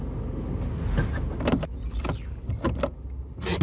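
Hyundai Getz hatchback's engine idling steadily, with several short clicks and knocks over it.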